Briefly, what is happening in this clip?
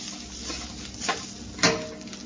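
Metal spoon stirring and scraping grated coconut and spices as they roast in a steel pot, with irregular scrapes and clinks against the pot over a light sizzle.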